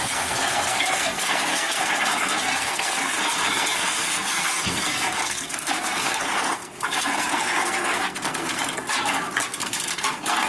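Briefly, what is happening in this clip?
Toronita Model 10P can densifier compacting 12-ounce aluminum beverage cans: a dense, continuous metallic clatter and crunch of cans being shoved and crushed by the hydraulic ram, with the hydraulic power unit's motor humming underneath.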